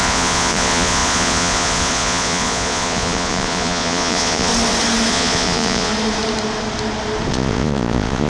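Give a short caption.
Road traffic on the bridge's roadway alongside: a continuous rush of cars and trucks that swells each time a vehicle passes, with the low engine hum of heavy vehicles a couple of times.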